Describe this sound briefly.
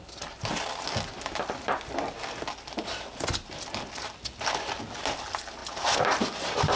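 Nylon webbing and a fabric pouch rustling and scraping as stiff polymer clip straps are forced up through micro MOLLE loops on a duty belt, with scattered sharp clicks.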